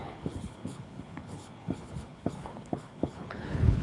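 Marker pen writing on a whiteboard: a series of short, irregular strokes and light taps.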